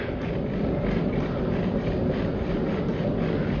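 Oxelo Carve 540 Bird longboard's wheels rolling over rough asphalt: a steady, even rumble.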